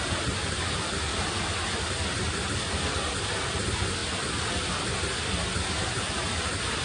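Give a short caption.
Steady rushing of heavy storm rain, with no single strikes standing out.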